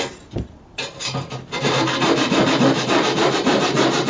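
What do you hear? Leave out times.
Hacksaw cutting through the thin sheet-metal R2-D2 dome.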